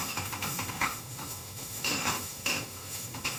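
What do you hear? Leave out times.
Curry paste sizzling in oil in a frying pan while a wooden spatula stirs and scrapes it in quick, repeated strokes against the pan. The paste is being fried a little to bring out its fragrance.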